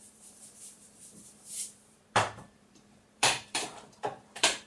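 Salt being shaken out of a small white shaker into the sauce: a short hiss, then five sharp shakes at uneven intervals in the last three seconds.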